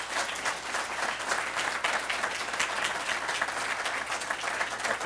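Audience applauding: many people clapping at once, a steady dense patter of claps.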